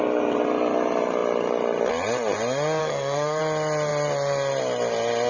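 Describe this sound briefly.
Two-stroke petrol chainsaw running and being revved, its engine pitch climbing and falling.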